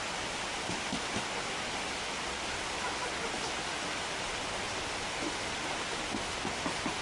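Steady hiss of steam from a boiling seeng, the pot under a woven bamboo rice steamer, with a few light knocks and taps as the half-steamed rice is tipped from the steamer into a basin.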